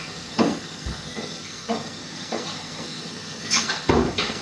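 Household clatter: a few scattered light knocks and clicks, with a short hiss about three and a half seconds in followed by a louder knock.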